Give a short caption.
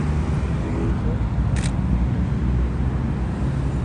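Road traffic passing on a busy highway.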